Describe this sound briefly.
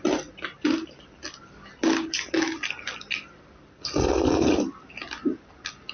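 Close-up eating sounds.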